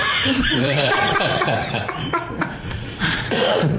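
Several people laughing and talking over one another, with a few short sharp sounds among the voices.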